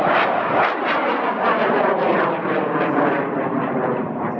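High-power model rocket motor burning as the rocket climbs: a loud, rough roar with crackle running through it, easing off a little near the end as the rocket gets farther away.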